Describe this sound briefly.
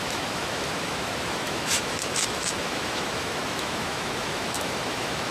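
Wood campfire crackling.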